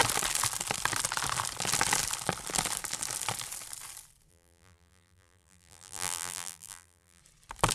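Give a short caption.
Dry blocks of dyed gym chalk and cornstarch being squeezed and crumbled by hand, a dense crunchy crackling.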